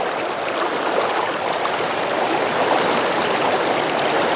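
Mountain river flowing: a steady rush of running water, growing a little louder near the end.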